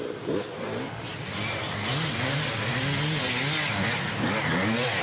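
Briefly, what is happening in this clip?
Dirt bike engines revving hard under load on a hill climb, the pitch rising and falling over and over with throttle and gear changes. At times two bikes run at once.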